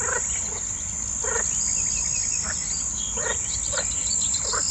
Neo Thronio coast, evening sounds - crickets, birds, frogs.
Coastal area with grasses. Corn bunting, Cettis warbler, crickets, frogs.